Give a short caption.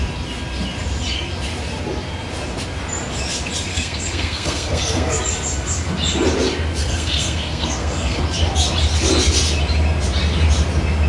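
Small birds chirping: many short, high chirps in irregular clusters, over a low steady rumble.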